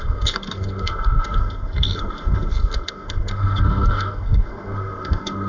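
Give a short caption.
Climbing carabiners and belay device clinking and clicking as hands work the rope and gear at the harness, scattered irregular metal clicks over a low rumble.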